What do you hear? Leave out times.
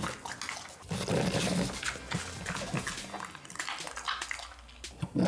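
French bulldog eating a piece of dragon fruit close to the microphone.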